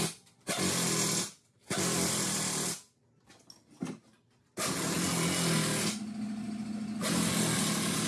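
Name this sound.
air tool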